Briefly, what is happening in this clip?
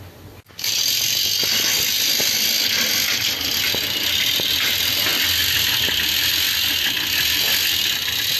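Small electric motors and plastic gearboxes of battery-powered toy train locomotives whirring as they run on plastic track.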